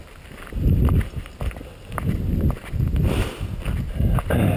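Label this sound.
footsteps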